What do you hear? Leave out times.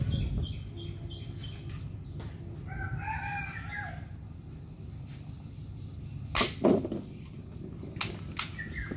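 Sharp plastic clicks and snaps from a toy gun being handled and worked.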